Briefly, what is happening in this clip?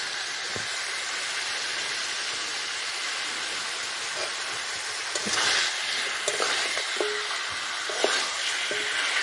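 Marinated chicken pieces sizzling as they fry in hot oil and spice paste in a metal kadai, stirred with a spatula that scrapes and clicks against the pan.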